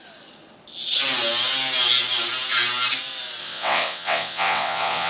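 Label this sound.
disc sander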